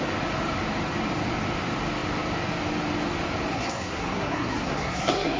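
Steady hum and noise of factory machinery running, with a faint steady drone coming in about one and a half seconds in.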